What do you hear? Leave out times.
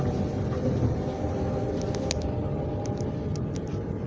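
Transilien Line P commuter train running with a steady low rumble.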